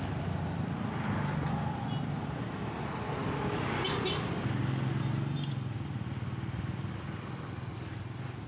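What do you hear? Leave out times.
Road traffic going by close at hand.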